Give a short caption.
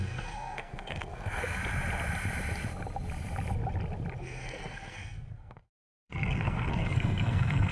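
Scuba divers' breathing underwater: repeated low surges of gurgling exhaust bubbles from the regulators, with a higher hiss now and then.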